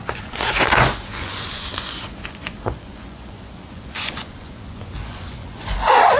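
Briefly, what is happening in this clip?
Pages of a paper picture book being handled and turned.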